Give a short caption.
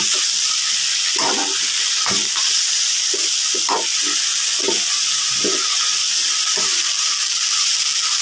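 Broccoli and green beans sizzling in margarine in a metal pan, tossed with metal tongs that clink and scrape irregularly against the pan over a steady frying hiss.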